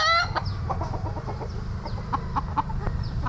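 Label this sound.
rooster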